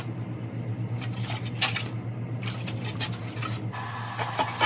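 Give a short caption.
Light clicks and taps of hard plastic and carbon fiber being handled.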